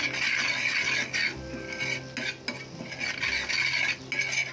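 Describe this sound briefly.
Butter and chilli-masala chutney sizzling on a flat tawa while a slotted steel spatula stirs and spreads it, the sizzle coming in waves with each stroke.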